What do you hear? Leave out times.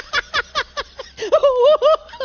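A person laughing hard: a long run of quick, high-pitched giggles and snickers.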